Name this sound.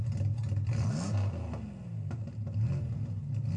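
car exhaust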